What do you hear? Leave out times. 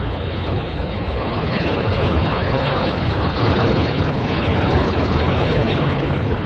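Twin-engine jet airliner passing low overhead.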